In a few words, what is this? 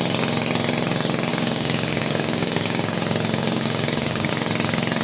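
boat motor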